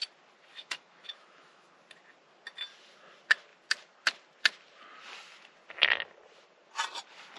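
A series of sharp clicks and knocks: a few light ones, then four loud ones in an even run about two-thirds of a second apart just before the middle, and a short scraping rustle about two seconds later.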